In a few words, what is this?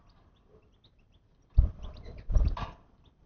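animal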